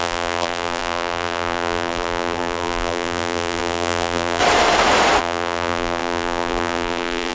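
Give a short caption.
Sea surf breaking and washing over a pebble beach in repeated swells, with wind buffeting the microphone.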